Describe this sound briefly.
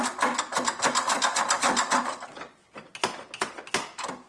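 A 1976 John Deere 440 snowmobile's two-stroke engine being turned over stiffly by its recoil pull starter, without starting.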